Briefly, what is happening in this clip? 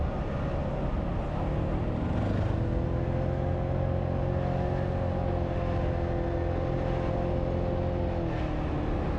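Italika D125 mini scooter's 125cc single-cylinder four-stroke engine running while riding. Its pitch rises and falls several times as the throttle is opened and eased off. A dense low rumbling noise runs underneath.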